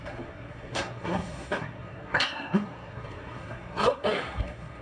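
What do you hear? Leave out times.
Kitchen clatter: irregular knocks and clinks of a knife on a cutting board and a ceramic bowl handled in a stainless-steel sink.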